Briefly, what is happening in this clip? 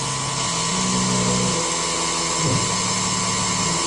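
Denford Triac CNC milling machine cutting a metal plate.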